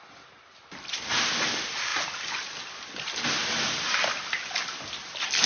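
Water sloshing and splashing in a large metal basin as it is scooped out with a plastic bowl, with sharp knocks of the bowl against the basin. It starts suddenly about half a second in.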